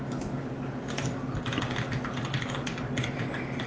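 Computer keyboard typing, faint: a quick run of keystrokes starting about a second in, as a web address is typed.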